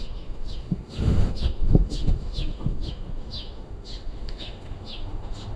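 A bird chirping over and over in short falling chirps, about two or three a second, over a low rumble with a few dull thumps.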